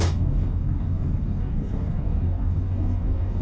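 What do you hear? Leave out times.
Steady low rumble of a Tokaido Shinkansen Nozomi train running, heard from inside its toilet compartment.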